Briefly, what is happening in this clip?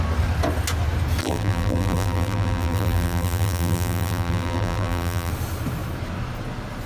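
Wheel loader cab door handle and latch clicking, with several sharp knocks as the door opens and someone climbs into the cab, over a steady low rumble.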